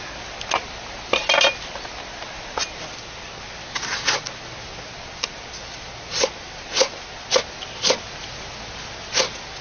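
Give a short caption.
Large kitchen knife cutting vegetables on a thick round wooden chopping block.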